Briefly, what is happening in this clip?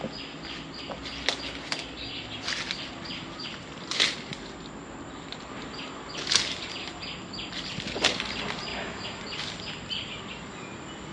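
Dry dead leaves and twigs crackling and snapping underfoot in irregular steps, in two spells. Faint bird calls and a steady high whine sit in the background.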